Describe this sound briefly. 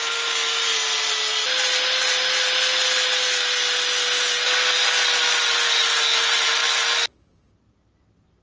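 Wood being worked with shop tools in short edited cuts.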